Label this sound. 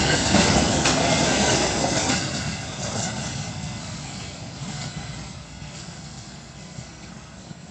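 freight train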